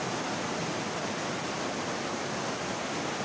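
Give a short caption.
Heavy tropical-storm rain pouring steadily onto the ground and puddles, with water running off a roof edge; an even, unbroken downpour.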